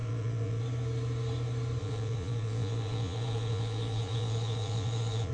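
Steady hum of an electric potter's wheel turning a porcelain sake cup on a clay chuck, with the faint scrape of a trimming tool shaving the leather-hard porcelain through the middle and a short hiss near the end.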